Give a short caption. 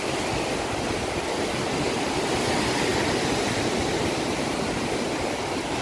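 Sea surf breaking and washing up a sandy beach, a steady rushing wash of waves, with wind buffeting the microphone.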